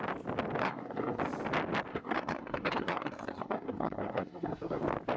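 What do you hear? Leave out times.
Strong wind buffeting the camera microphone in irregular gusts.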